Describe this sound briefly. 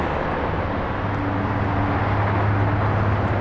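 Airbus A320neo's Pratt & Whitney PW1127G geared turbofan engines running at taxi power as the airliner rolls along the taxiway.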